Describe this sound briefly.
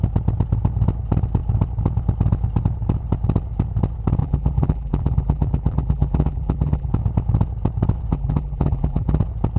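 Harley-Davidson Milwaukee-Eight V-twin, bored out with an S&S 124 kit, idling steadily through S&S MK45 4.5-inch slip-on mufflers with Cutlass end caps. Its even stream of exhaust pulses does not rise or fall.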